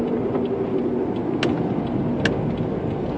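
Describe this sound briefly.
Car engine and tyre noise heard from inside the cabin while driving.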